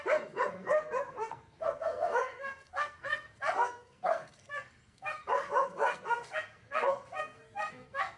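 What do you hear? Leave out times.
Cats meowing.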